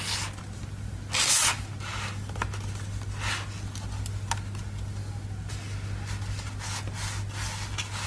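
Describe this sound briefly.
Paper and card of a pop-up book rustling and scraping as its pages are turned and its fold-up scenes and pull-tab figures are moved by hand, in scattered short strokes.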